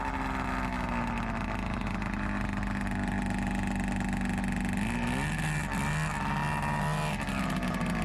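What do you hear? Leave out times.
Arctic Cat snowmobile engines running on a truck-bed deck, revving up and down in repeated swells as the sleds are maneuvered, over a steady low engine drone.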